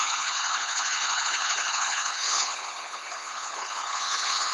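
Ford 6.7 L Powerstroke V8 turbo-diesel, a brand-new 2019 engine, starting suddenly and settling into a steady idle.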